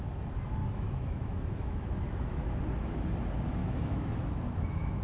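Street traffic: a steady rumble of passing vehicles.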